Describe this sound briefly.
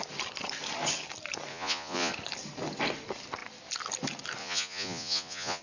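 Close-miked eating of spicy snails: wet chewing, sucking and lip-smacking, broken by many irregular sharp clicks.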